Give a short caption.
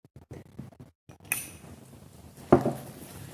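Dry, flue-cured Virginia tobacco leaves crinkling and rustling as they are handled, an irregular run of crackles with a few sharper cracks.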